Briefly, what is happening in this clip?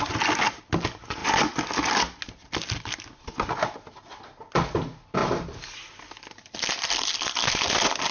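Foil trading-card pack wrappers being torn open and crinkled by hand.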